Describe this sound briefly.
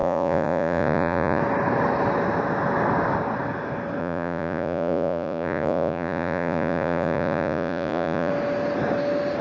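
Small Bissell vacuum cleaner running on carpet: a steady whine over a rush of air.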